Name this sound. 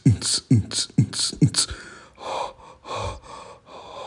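beat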